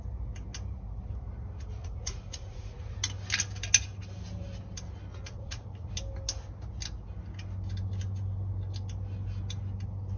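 Scattered light metallic clicks and ticks of a Torx driver and bit working at the ABS module's mounting screws, with one sharper tick about halfway through. A steady low hum runs underneath.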